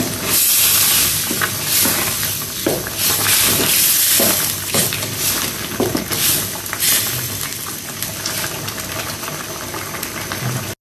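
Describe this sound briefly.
Coconut-milk sauce in a nonstick wok, stirred with a wooden spatula that scrapes and taps against the pan.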